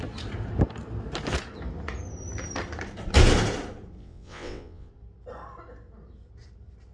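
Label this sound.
door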